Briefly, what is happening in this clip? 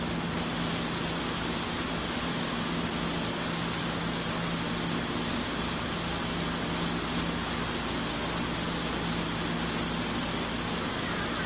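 Steady mechanical hum with a constant hiss over it, unchanging throughout.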